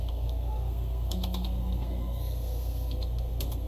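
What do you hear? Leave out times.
Computer keyboard being typed on.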